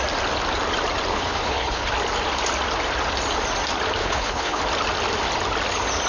Valley Garden, Highfield, Southampton, UK - 003 Water, birdsong, sirens
Valley Garden, Southampton University. Tascam DR-40
January 2017